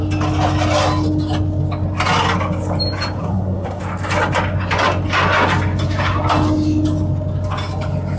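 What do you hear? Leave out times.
A stray piece of old wire being handled: irregular metallic clinks, rattles and scrapes, some in quick clusters, over a steady low hum.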